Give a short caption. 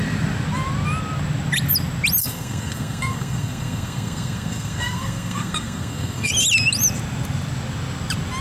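Scattered short, high-pitched chirps and squeaks, some in quick clusters, over a low steady hum.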